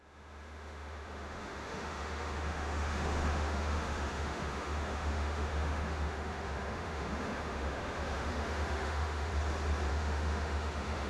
France - Asnelles blockhouse
Sound of waves from a blockhaus at ebb tide, recorded with Zoom H6
21 April 2014